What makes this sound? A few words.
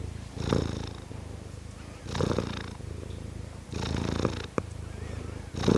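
cat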